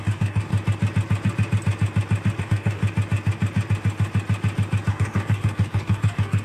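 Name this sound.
motorcycle engine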